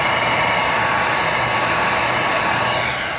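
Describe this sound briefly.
Heat gun blowing steadily to shrink heat shrink tubing onto a wire, with a thin steady whine over the rush of air.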